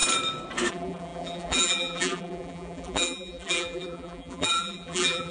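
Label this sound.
crossing bell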